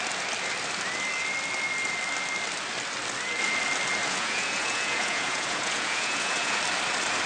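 Audience applauding steadily, with several long, high, steady tones heard over the clapping.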